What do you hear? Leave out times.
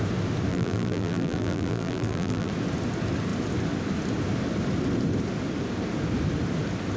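Thunder rumbling low and continuously, swelling and fading several times, over steady rain.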